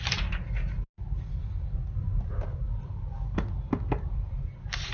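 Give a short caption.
Paper pages of a paperback book being turned by hand: several brushing swishes.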